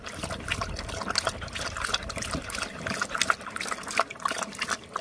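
Water trickling and splashing, a dense run of small sharp splashes.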